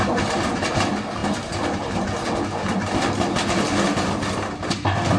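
Indesit washing machine spinning with a heavy brick in its drum, the unbalanced load making a loud, continuous rattling and banging that shakes the whole machine. The noise cuts off sharply at the end.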